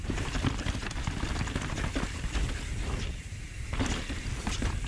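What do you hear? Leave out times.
Mountain bike riding down a rough dirt trail: a dense, irregular clatter of the bike rattling over rocks and bumps, over a heavy rumble of wind buffeting the microphone.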